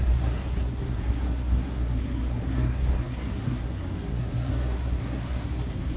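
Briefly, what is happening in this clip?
A car ferry's engine running with a steady low drone under a haze of water and wind noise.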